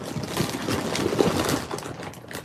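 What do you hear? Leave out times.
Rummaging through a pile of metal costume jewelry.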